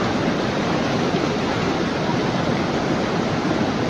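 Steady rush of a fast, shallow mountain stream running over stones, with a herd of cattle wading through it.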